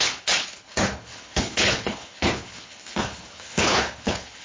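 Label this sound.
firecracker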